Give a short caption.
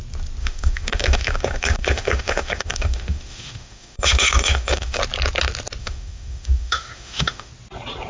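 Spatula and spoon stirring thick cheesecake batter in ceramic bowls: wet scraping and squishing strokes with light clicks against the bowl.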